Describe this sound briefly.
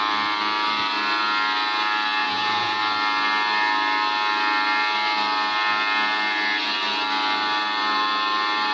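Automatic CNC three-blade wet tile cutting machine running, its spindle motors and diamond blades giving a steady, many-toned whine as they cut porcelain tile under water spray.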